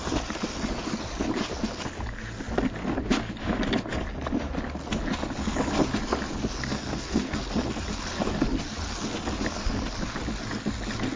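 Steady outdoor background noise, an even rushing haze with a few faint clicks, which drops away abruptly just before the end.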